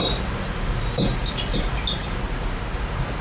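A utensil clinking against a glass jar while stirring: two sharp clinks about a second apart, then a few faint taps.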